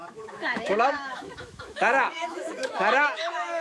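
Group chatter: several high-pitched voices of children and women calling out over one another, with no single clear speaker.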